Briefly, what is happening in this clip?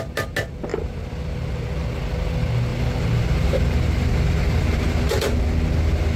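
Hammer striking metal with a ringing clang.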